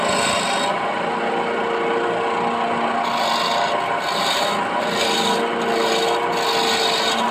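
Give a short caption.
Electric wood lathe running with a steady hum while a hand-held turning chisel cuts a spinning teak table leg.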